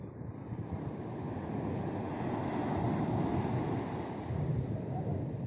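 Small sea waves breaking and washing up a sand beach: the rush of surf builds over a couple of seconds, is loudest around the middle, then eases off near the end.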